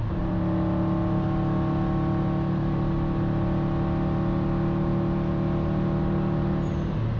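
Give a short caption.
Cabin sound of a Subaru WRX STI's turbocharged flat-four with an Invidia aftermarket exhaust, droning steadily while cruising at autobahn speed over tyre and road noise. The engine note shifts in pitch a few times.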